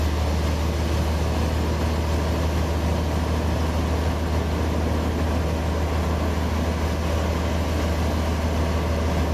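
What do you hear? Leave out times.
Log band sawmill running with a steady low hum and no change in level.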